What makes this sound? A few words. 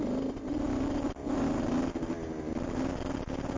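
dirt bike engine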